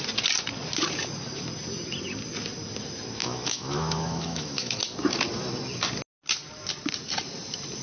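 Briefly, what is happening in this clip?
Dry sticks, bark and leaves snapped and handled while a small campfire is built.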